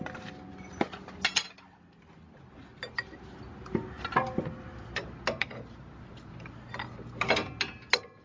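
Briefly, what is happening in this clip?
Irregular metal clinks and knocks, some ringing briefly, as a steel C-clamp and an old brake pad are fitted against a disc brake caliper to push its piston back.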